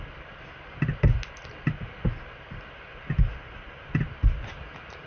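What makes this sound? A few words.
computer mouse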